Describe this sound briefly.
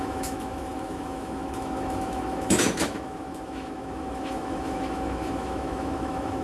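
Electric blower on a coal forge running with a steady hum, with a few brief metal clanks.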